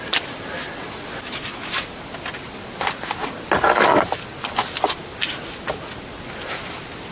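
Rocks being handled in the bottom of a drained pond: scattered clicks and knocks as stones are picked up and set down, with a louder rough scrape lasting about half a second about three and a half seconds in.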